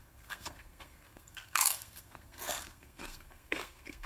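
Biting into a cheese-sauced tortilla chip: a loud crunch a little under two seconds in, followed by a few more crunches as it is chewed.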